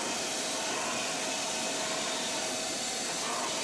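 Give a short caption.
Parkside wet-and-dry vacuum cleaner switched on.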